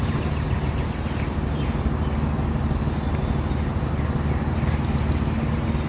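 Steady low hum of room noise, with a faint click near the end.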